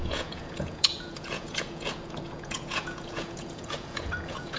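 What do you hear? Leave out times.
Close-miked mukbang eating sounds: chewing and slurping spicy rice cakes and ramen noodles, with scattered clicks of chopsticks against the bowl and pot. A faint steady hum runs underneath.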